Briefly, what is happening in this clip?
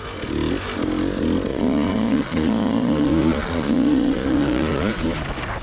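Off-road enduro motorcycle engines revving hard on a steep climb, the pitch rising and falling over and over with the throttle.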